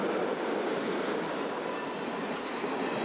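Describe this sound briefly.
Flat freight wagons rolling past close by: a steady rumble and rattle of steel wheels on the rails.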